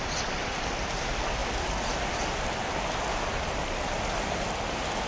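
Steady rushing of running water, even and unbroken, that cuts off suddenly with a click near the end.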